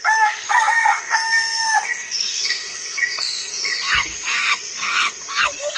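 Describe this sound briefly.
Jungle ambience.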